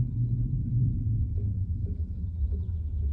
Lake Bebrusai, Lithuania, abandoned pontoon
Stalking through empty resort I found rusty, half broken pontoon bridge. contact microphones and geophone on metallic parts